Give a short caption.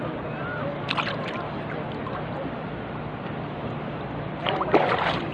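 Seawater sloshing and splashing close by as someone wades.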